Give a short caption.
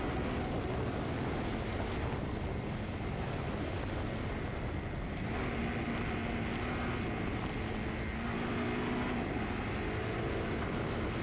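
A motor vehicle's engine running steadily while driving along a rough dirt road, with wind noise on the microphone and a slight rise and fall in engine pitch.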